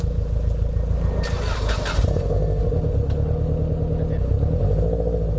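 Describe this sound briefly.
Subaru Impreza WRX STi (GC8)'s flat-four boxer engine idling through a silenced exhaust, a steady low rumble.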